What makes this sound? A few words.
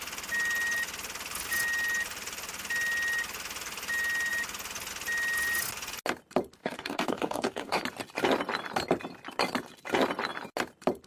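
toy tractor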